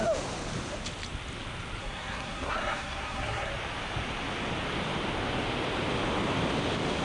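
Ocean surf breaking and washing up the beach, with wind buffeting the microphone; the wash swells louder in the last few seconds. A short shout rings out right at the start.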